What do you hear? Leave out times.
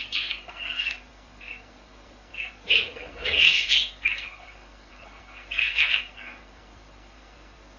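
Budgerigars chirping and chattering in quick runs of short, high calls.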